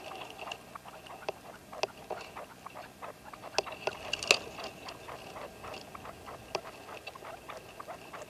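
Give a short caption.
Caged decoy red-legged partridge calling: a long, rapid run of short clicking and chattering notes, with louder sharp notes scattered through it.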